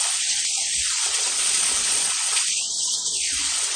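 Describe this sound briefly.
Hot cooking oil sizzling steadily as chicken fries, a constant even hiss.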